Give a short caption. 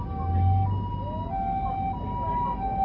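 Sirens of several emergency vehicles overlapping.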